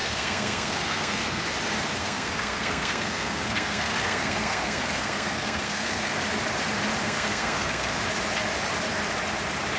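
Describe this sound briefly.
Heavy downpour: a steady, dense rush of rain that keeps up without a break.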